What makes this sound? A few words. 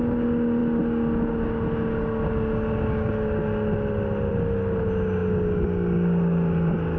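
car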